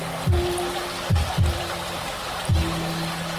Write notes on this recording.
River-bank rambling down the longest suburban river in Tāmaki Makaurau / Auckland